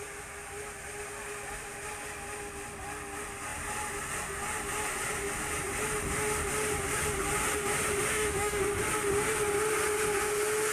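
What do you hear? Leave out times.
Heavy dump truck's diesel engine running with a steady whining drone.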